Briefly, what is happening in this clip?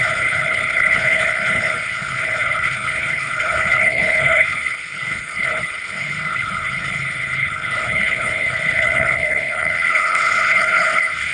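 Vintage snowmobile's two-stroke engine running, heard from on board, its pitch rising and falling several times as the throttle is worked along the trail.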